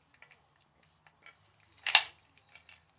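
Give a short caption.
Wooden snack-wheel dog puzzle toy clacking as a small dog pushes its pieces open to get at the treats: scattered light taps and clicks.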